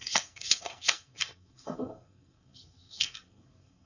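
Tarot cards being shuffled in the hands: a quick run of crisp card slaps, about three a second, that stops about one and a half seconds in, followed by a couple of softer card sounds.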